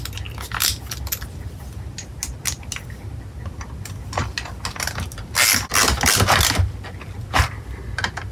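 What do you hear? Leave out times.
Scattered light clicks and clinks of small machined aluminum parts being handled and fitted onto aluminum rods and bushings on a workbench.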